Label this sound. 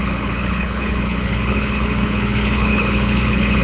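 tractor engine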